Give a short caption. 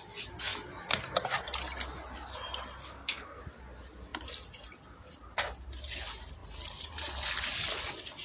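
Liquid poured from a plastic bucket onto the soil of potted plants, faint, with scattered small clicks and knocks from handling.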